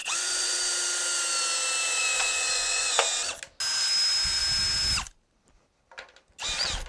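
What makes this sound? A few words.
cordless drill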